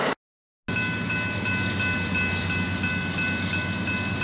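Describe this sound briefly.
A cut-together run of diesel locomotive multi-chime horns, several separate blasts with the rumble of passing trains between them.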